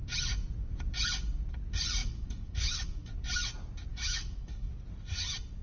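A Nicholson slim taper triangle file rasping back and forth across the steel saw blade of a Victorinox Hiker Swiss Army knife, cutting a new tooth and wearing its flat top down to a point. There are about seven even strokes, roughly one every three-quarters of a second, with a slightly longer pause near the middle.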